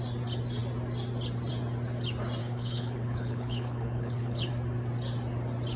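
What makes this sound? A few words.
sparrow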